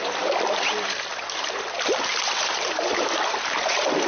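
River water rushing and trickling, with many small splashes.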